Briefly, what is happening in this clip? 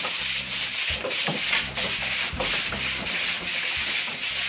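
Broom sweeping a slatted wooden floor in quick repeated strokes, a continuous scratchy rasp of bristles on boards.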